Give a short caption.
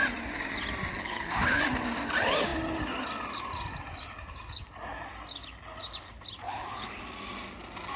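Large-scale HPI Baja Kraken SX5 RC truck with a brushless motor on an 8S LiPo pack, its motor whine gliding up and down in pitch with the throttle.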